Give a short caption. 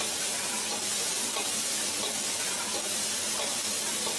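Egg fried rice sizzling in the wok of an automatic stir-fry machine, with its mechanical spatula scraping and clicking against the pan as it turns the rice. Steady frying hiss throughout, with frequent small clicks.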